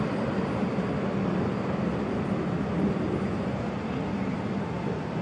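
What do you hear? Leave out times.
Utsunomiya Light Rail HU300 low-floor tram running on its rails as it pulls away from a stop, a steady rumble that fades gradually as it moves off.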